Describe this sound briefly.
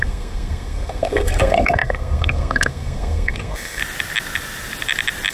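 Water rushing and clicking around a Water Wolf underwater fishing camera as it is pulled through the water on a line.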